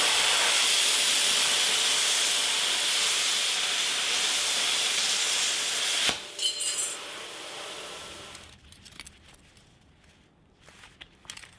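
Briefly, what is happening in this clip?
Hitbox HBC45 air plasma cutter cutting thin sheet metal.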